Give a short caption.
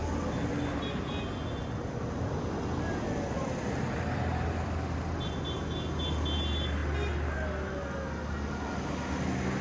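A procession of tractors driving past one after another, their diesel engines running. Horns toot several times, and later one sounds a short run of falling notes.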